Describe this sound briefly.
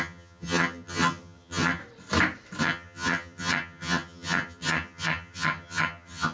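Kitchen knife chopping an onion on a wooden cutting board.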